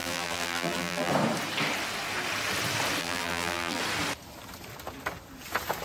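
Battered strips deep-frying in a large pan of hot oil: a loud, steady crackling sizzle. About four seconds in it cuts to a quieter stretch with a few light clicks and rattles as fried pieces are tipped from a wire mesh frying basket.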